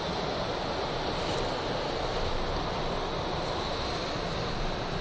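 Mountain stream water rushing over rocks nearby, a steady loud rush of water.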